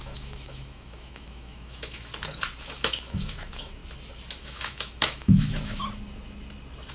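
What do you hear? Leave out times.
Trading cards being handled and laid out on a table: scattered light clicks and rustling, with a few dull knocks.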